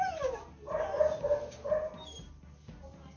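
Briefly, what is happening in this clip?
A dog whining and yipping in a string of short, high calls, some sliding down in pitch.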